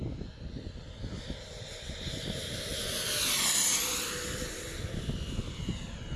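Radio-controlled scale A-29 Super Tucano model flying past, its engine-and-propeller sound swelling to a peak about three and a half seconds in and then falling away and dropping in pitch as it passes. Gusty wind rumbles on the microphone throughout.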